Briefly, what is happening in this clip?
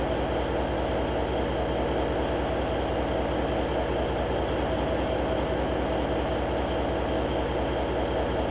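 Cummins N14 inline-six diesel in a semi-truck tractor idling steadily, warming up after a cold start in near-freezing weather.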